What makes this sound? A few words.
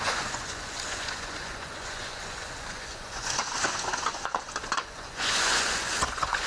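palm fronds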